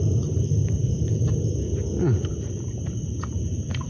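A man chewing a grilled sago worm, with faint scattered clicks of the chewing and one short falling 'mm' from his voice about two seconds in.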